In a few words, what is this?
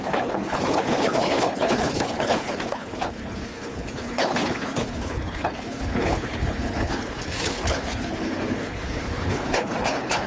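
hydraulic breaker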